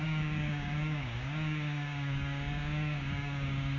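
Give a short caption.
Two-stroke chainsaw making a felling cut in a tree trunk at full throttle, its pitch sagging and recovering as the chain loads up in the wood.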